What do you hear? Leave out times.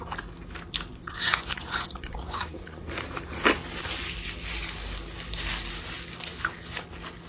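A person biting into and chewing a soft fish sandwich close to the microphone.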